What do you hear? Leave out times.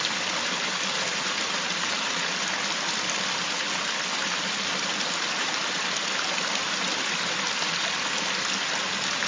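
A small mountain stream runs and splashes over rocks in a steady, unbroken rush of water.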